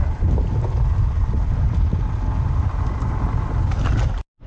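Steady low rumble of a small fishing boat at sea, its motor and wind on the microphone, with a few light knocks in the first second or two. The sound drops out abruptly near the end.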